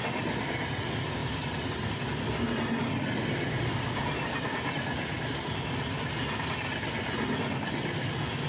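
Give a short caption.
Express passenger train passing close by at speed.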